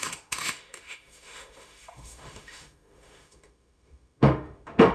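Liquid pouring into a glass, stopping about a second in, then quiet handling. Near the end come two loud knocks about half a second apart, the loudest sounds here.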